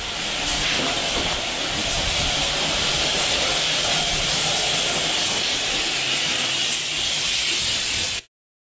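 Dorm shower running: a steady hiss of water spray that grows a little louder, then cuts off suddenly near the end.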